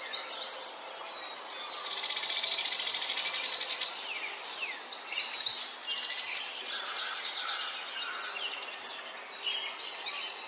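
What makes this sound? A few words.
spoon stirring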